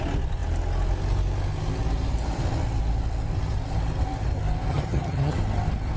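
Land Rover driving along a rough mountain road: a steady, heavy, low rumble of engine and road noise with rattling over it.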